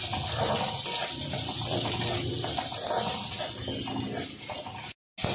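Sliced onions sizzling in hot oil in an iron kadhai while a spatula stirs them: a steady sizzle with the strokes of the stirring. It cuts out completely for a moment about four and a half seconds in.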